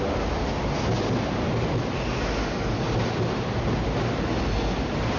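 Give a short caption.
Sotetsu new 7000 series electric train pulling into the station and slowing to a stop. Its wheels clatter over the points and rail joints, with some wheel squeal, in a steady rumble that lasts the whole time.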